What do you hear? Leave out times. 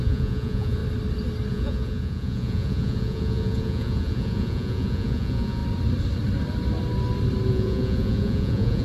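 Inside the cabin of an Airbus A350-900 taxiing: a steady low rumble from its Rolls-Royce Trent XWB engines at taxi power, with a faint steady whine.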